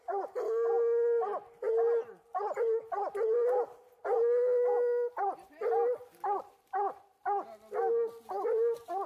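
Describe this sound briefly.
Coonhound baying at a tree.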